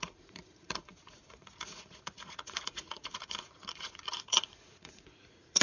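Small clicks and scrapes of a Casio 51QR-19 watch's stainless steel case back being worked off by hand, with the metal bracelet shifting. Near the end comes a single sharp clack as the loose case back is set down.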